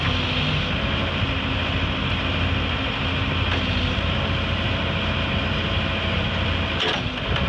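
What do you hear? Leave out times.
Case 580 backhoe-loader's diesel engine running steadily while the backhoe boom and bucket are worked.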